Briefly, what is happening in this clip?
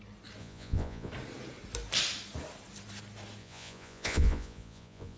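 Cloth rustling and swishing as a blazer is pulled off, mixed with several sudden thumps and knocks of hands and sleeves against the counter or phone.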